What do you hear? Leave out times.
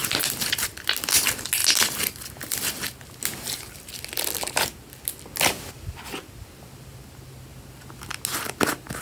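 Glossy slime being handled and stretched by hand: bursts of sticky clicking and crackling.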